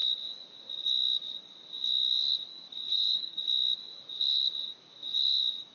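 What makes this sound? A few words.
cricket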